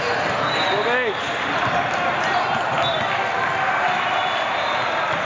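Busy indoor volleyball hall: steady chatter of many voices, with repeated thuds of volleyballs bouncing and being struck across the courts and a brief pitched squeak or call about a second in.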